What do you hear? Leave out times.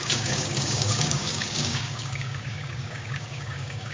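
Tap water running steadily into a stainless steel sink and splashing over a baby chimpanzee, with surges of splashing as it moves under the stream.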